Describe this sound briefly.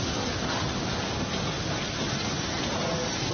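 Two double-heading steam locomotives, 30777 Sir Lamiel and the Bulleid West Country class 34007 Wadebridge, passing close by with a steady, loud hiss of steam.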